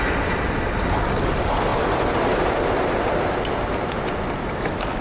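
Open sea at the surface: waves lapping and wind rushing, with a few faint ticks.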